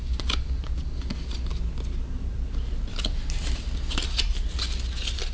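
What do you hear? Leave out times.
Album packaging being handled: plastic and paper crinkling and rustling with many small clicks and taps, over a low steady hum.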